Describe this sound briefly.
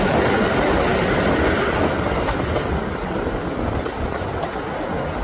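Passenger train carriage running along the track, heard from an open window.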